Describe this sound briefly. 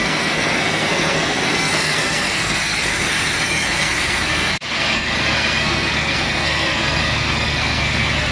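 Sawmill machinery running steadily, a constant mechanical noise with a low engine hum underneath; no cutting into wood is heard.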